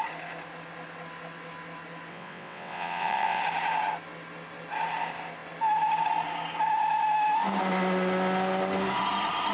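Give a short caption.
MX-210V mini metal lathe boring out the compound crank with a boring bar set at long stick-out: a high, steady squeal from the cut comes and goes.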